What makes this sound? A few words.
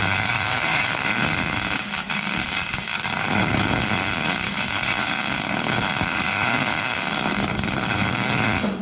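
welder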